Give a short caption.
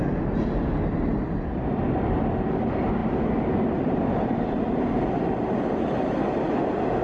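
NYC subway train of R46 cars pulling into the station and braking, a loud steady rumble of wheels on rail.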